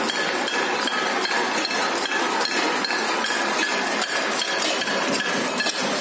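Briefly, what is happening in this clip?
Many neighbours on surrounding balconies banging steel plates and utensils and clapping, in salute to essential workers: a dense, continuous metallic clatter with a few steady ringing tones over it.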